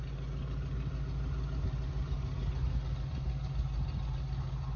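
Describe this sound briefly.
1973 Ford Bronco's 302 V8 with dual exhaust idling steadily.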